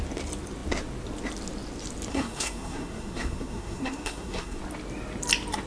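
Close-miked chewing of rice and mutton, a string of short wet mouth clicks and smacks, with a sharper click near the end.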